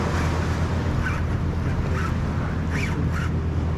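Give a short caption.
Steady wash of surf at a fishing pier, with wind buffeting the microphone and a few short high calls now and then.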